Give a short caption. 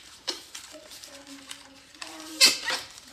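Latex modelling balloon squeaking as it is twisted and rubbed in the hands, in faint steady squeals that grow louder.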